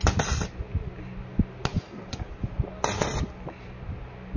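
Stick (arc) welder tacking a small square steel rod onto a stainless steel rod: three short crackling bursts as the arc is struck, about a third of a second in, at about three seconds, and near the end, over a steady low hum.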